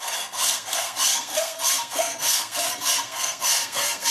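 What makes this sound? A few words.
hand saw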